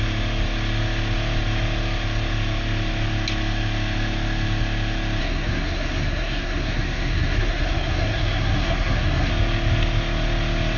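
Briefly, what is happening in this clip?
Side-by-side UTV engine running at a steady cruising speed while driving along a dirt trail, heard from inside the open cab. The engine note shifts slightly a few times.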